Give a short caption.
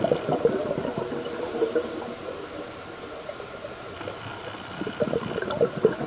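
Scuba diver's breathing on a regulator underwater.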